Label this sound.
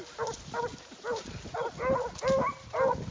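beagle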